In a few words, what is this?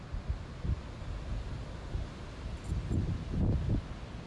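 wind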